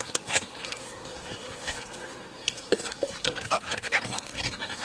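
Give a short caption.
Bernese mountain dog puppy's breathing and mouth noises.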